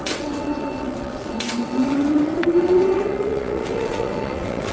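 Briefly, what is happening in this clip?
2015 Proterra Catalyst battery-electric bus accelerating, heard from inside.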